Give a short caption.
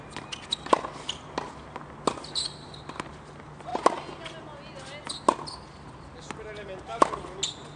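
Tennis balls being struck by rackets in a baseline rally on a hard court.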